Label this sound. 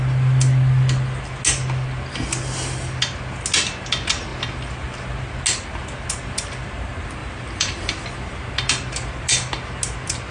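ratchet wrench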